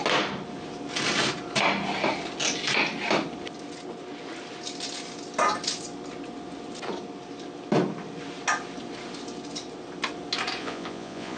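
Scattered knocks and clanks of kitchen utensils: a chef's knife tapping and scraping on a wooden cutting board and a stainless steel mixing bowl clinking as sliced red cabbage is gathered into it.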